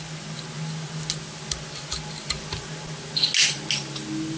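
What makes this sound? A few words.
slime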